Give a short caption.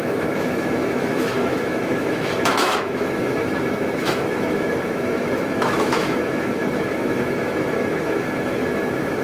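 Steady roar of a running propane forge burner.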